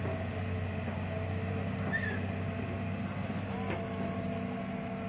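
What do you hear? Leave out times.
Hitachi EX200-2 excavator's diesel engine running steadily with a continuous hum, working under load as the machine digs and swings its boom and bucket at a sand pile.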